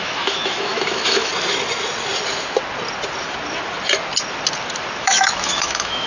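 Stainless steel cookware clinking and knocking as a pan of buns is handled with tongs and the billy pot oven's lid is lifted. Several sharp metal clinks come singly, the loudest about halfway, one ringing briefly just after, with a quick run of clinks near the end.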